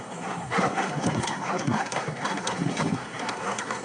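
Golf buggy being driven over a grass fairway: a steady running noise with irregular clicks, rattles and a few low thumps as it rides over the bumps.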